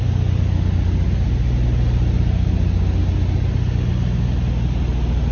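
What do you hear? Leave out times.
Semi-truck diesel engine running steadily.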